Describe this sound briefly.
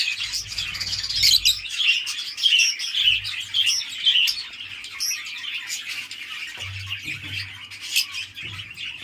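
A group of cockatiels chirping and calling continuously, many rapid overlapping chirps. Now and then there are soft low thuds.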